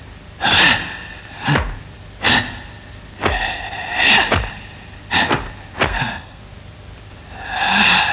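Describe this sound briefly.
A kung fu performer's forceful breath sounds.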